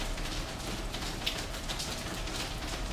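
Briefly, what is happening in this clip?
Steady patter of light rain, with a few faint sharp ticks scattered through it.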